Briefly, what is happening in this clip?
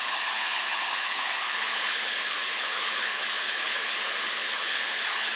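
Dnipro-M electric heat gun running.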